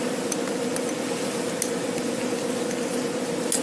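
Steady low electrical hum of lab equipment, with a few faint clicks from handling a plastic pipette and a broth culture tube, the sharpest near the end.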